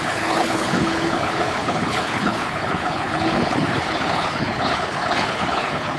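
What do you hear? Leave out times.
AEC Mandator V8 lorry's V8 diesel engine pulling away under load with a heavy low-loader trailer, its engine note rising and falling as it works up the road.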